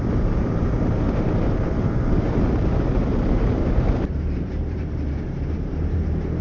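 Yamaha R15M's single-cylinder engine and heavy wind rush on the helmet or camera mic while riding at highway speed. About halfway through, the rushing noise drops abruptly, leaving a steadier low engine hum.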